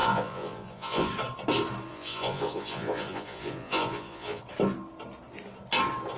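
Wooden spoon stirring chopped vegetables in a stainless steel pot, knocking and scraping against the pot's wall, the metal ringing briefly after each knock. About seven knocks, the loudest near the end.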